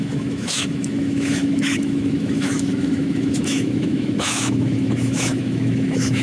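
A dog sniffing hard with its nose pushed into a gopher hole: a series of short, sharp snuffs, about one every second, over a steady low hum.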